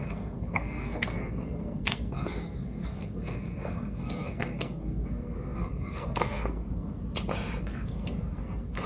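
Close-up eating sounds of fried chicken wings being bitten and chewed, with scattered small crunches and mouth clicks every second or so over a low steady hum.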